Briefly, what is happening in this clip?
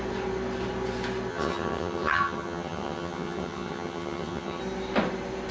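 Steady hum of a microwave oven running.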